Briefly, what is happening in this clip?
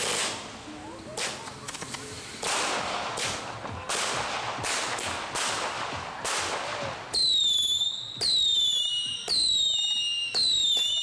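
Daytime fireworks going off in a rapid series of sharp bangs.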